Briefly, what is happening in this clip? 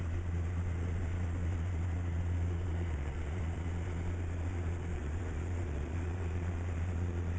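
Loram rail grinder train running along the track while grinding the rail: a loud, steady low hum under an even rushing noise that does not let up.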